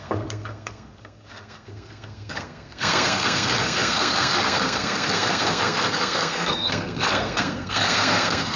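Cordless drill turning a 4-inch hole saw through the metal water pan. It starts about three seconds in as a loud, continuous grinding cut, with two short breaks in the last few seconds. Before that, a few light clicks come from cutting oil being squirted with a pump oil can.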